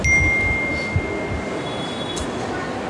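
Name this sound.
chime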